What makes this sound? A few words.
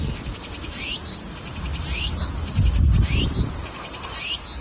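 animal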